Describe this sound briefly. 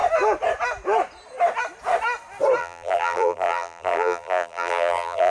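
A pack of boar-hunting dogs yelping and barking in rapid, overlapping cries at several pitches.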